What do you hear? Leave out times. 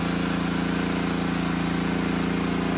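Champion 100520 inverter generator's 420cc single-cylinder engine running steadily on propane under a heavy electrical load of about 4.4 kW, its propane/air mixture tuned to hold engine speed at the sweet spot.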